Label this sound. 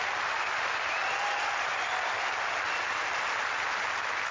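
audience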